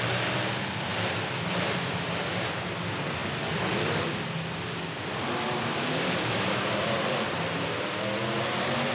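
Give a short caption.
Several demolition-derby pickup truck engines revving at once, their pitch rising and falling.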